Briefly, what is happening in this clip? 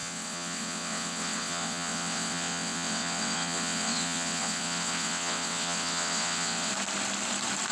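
Ford F-550 rollback tow truck's engine running at low speed as the loaded truck creeps up a gravel driveway, tyres crunching on the gravel.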